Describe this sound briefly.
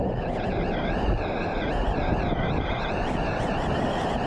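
Whitewater rushing and churning around a sit-on-top kayak as it runs a rapid, a steady roar of water with wind buffeting the microphone.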